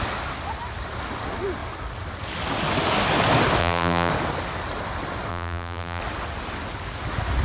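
Small waves washing in over shallow sea water, with wind on the microphone: a steady rush that swells up about two seconds in and eases off again.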